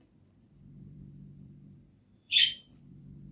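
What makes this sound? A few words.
embroidery thread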